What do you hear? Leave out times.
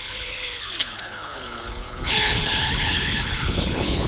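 Several REDS GT 5T two-stroke nitro engines in 1/8-scale XRAY GTX8.2 GT cars running laps, high-pitched and revving up and down, their pitches rising and falling and overlapping as the cars pass.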